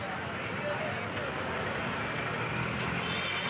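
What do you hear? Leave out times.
Busy street traffic with vehicle horns tooting briefly again and again, over a crowd of voices talking.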